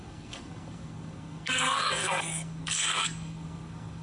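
Necrophonic ghost-box app playing through a phone speaker: a steady low hum, with two short bursts of chopped, voice-like sound fragments about two and three seconds in.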